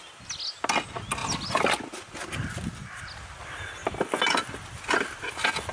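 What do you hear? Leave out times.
Scattered sharp clicks and knocks of hands handling things on the ground, some in quick clusters.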